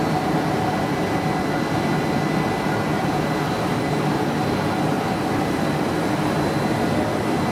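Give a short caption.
Cast film extrusion line running: a steady whir of machinery with a thin, high, steady whine over it, unchanging throughout.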